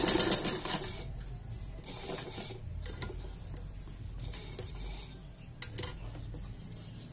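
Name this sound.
sewing machine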